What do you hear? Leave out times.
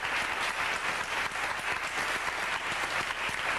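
A large audience applauding steadily at the close of a speech: a standing ovation, with the clapping keeping up at an even level throughout.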